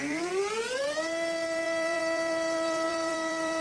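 Brushless electric motor of a Hobbyzone AeroScout S2 model airplane spinning a Master Airscrew Racing Series 6x4.5 propeller on a static thrust test. Its whine rises in pitch over the first second as it spools up, then holds a steady tone at speed.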